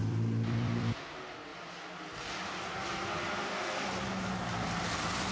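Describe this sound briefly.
Rally cars at speed on a gravel stage, engines revving high, their pitch climbing, holding and dropping as they pass.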